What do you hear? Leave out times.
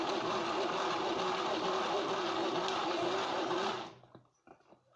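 Hand-cranked plastic mixer whirring steadily as its handle is turned, whisking a liquid sauce inside the container.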